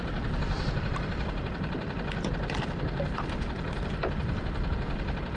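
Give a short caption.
Steady low rumble of a light breeze on the microphone, with a few light clicks and taps as the longline is pulled in hand over hand over the side of the dinghy.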